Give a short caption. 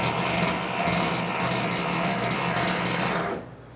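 The bowl-lift handwheel of a Hobart H600 mixer being turned to lower the bowl, its lift gearing giving a steady mechanical grinding.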